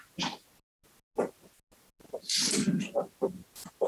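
Mostly near silence, broken by a few faint short strokes of a marker writing on a whiteboard. About two and a half seconds in comes a louder, half-second noisy burst.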